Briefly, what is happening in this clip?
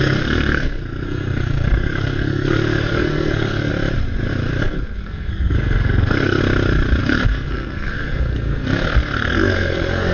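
Race ATV engine revving hard and dropping off again and again as it is ridden over rough terrain, with frequent knocks and rattles from the machine.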